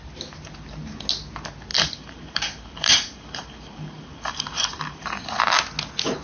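Handling noise from a disassembled action camera's plastic parts and circuit board, held and turned in the fingers: a few sharp clicks, the loudest about two and a half seconds in, then a short rustling crunch near the end.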